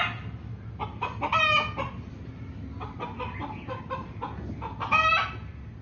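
Chickens clucking: three louder, rough calls, near the start, about one and a half seconds in, and about five seconds in, with a run of short, quiet clucks between them.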